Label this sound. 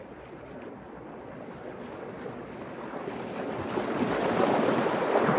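sea waves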